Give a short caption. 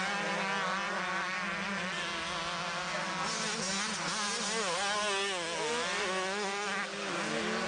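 Several motocross bikes racing on a sand track, their engines revving up and down in pitch, overlapping one another, as the riders accelerate and shift through the ruts.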